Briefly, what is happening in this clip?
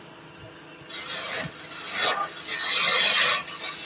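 Wood lathe spinning a workpiece while a turning tool cuts it: a steady cutting hiss over a steady hum.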